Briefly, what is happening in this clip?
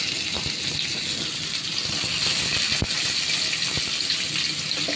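Caramelised sugar sauce sizzling and bubbling in a metal pot.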